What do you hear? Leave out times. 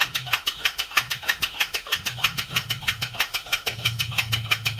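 Homemade miniature steam engine running steadily and spinning its large flywheel: a quick, even ticking.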